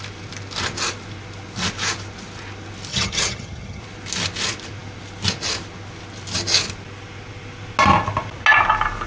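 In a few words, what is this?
knife chopping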